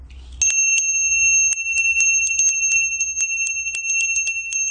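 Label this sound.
bell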